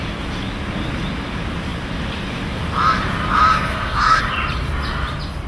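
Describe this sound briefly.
Steady low outdoor background rumble.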